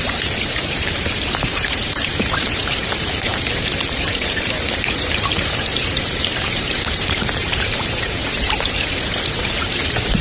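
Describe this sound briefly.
Steady rain falling on a lake and the forest around it: an even hiss full of separate drop hits, a few nearby drops louder than the rest.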